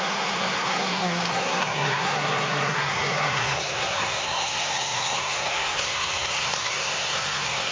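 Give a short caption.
John Deere 540 grapple skidder's diesel engine running hard, its pitch rising and falling with the throttle. Branches crack and snap under the machine as it drives over the slash.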